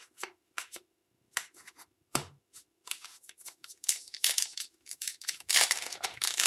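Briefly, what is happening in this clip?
Hockey trading cards being handled, with scattered light flicks and clicks.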